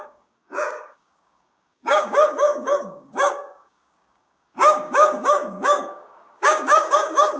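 A dog barking: two single barks, then several quick runs of barks.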